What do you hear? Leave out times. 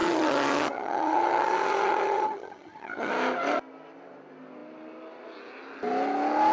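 Drifting Ford Mustang: the engine revs hard and its pitch rises and falls again and again as the throttle is worked mid-slide, with the tyres squealing and hissing under the loud passes. It comes in several separate bursts.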